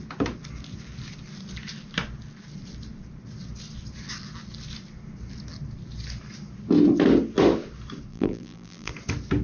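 Bearings being pressed by hand into inline skate wheels: soft clicks and taps from the handling, with three heavy thunks in quick succession about three quarters of the way through, followed by a few lighter knocks.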